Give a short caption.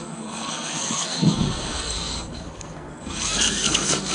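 Electric motors and geared drivetrains of radio-controlled rock crawlers whining as they creep over rock, the pitch wavering up and down with the throttle.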